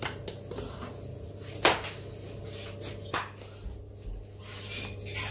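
Light handling sounds of a stainless steel stand-mixer bowl and its dough hook as bread dough is freed from the hook and worked by hand: a few short knocks and clinks, the loudest about one and a half seconds in, over a steady low hum.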